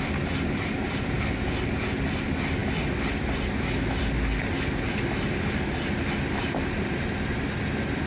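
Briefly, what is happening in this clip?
Hand pump inflating an inflatable stand-up paddleboard: the rhythmic rasp of air forced through the pump and hose on each stroke, steadily repeated.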